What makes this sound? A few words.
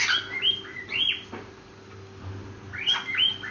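cockatiel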